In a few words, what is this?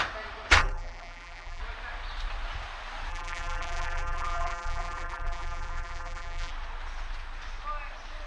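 bang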